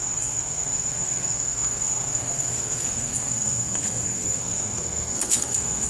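Night insects singing one steady, unbroken high-pitched trill, with a few brief clicks about five and a half seconds in.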